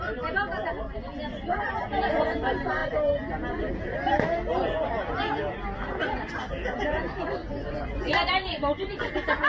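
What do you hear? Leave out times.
Indistinct chatter of several voices talking over one another, continuing throughout.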